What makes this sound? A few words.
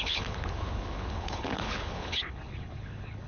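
bird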